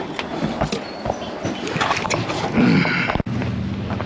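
Irregular light knocks and clicks, with a brief voice sound about three seconds in; the sound cuts off abruptly just before the end.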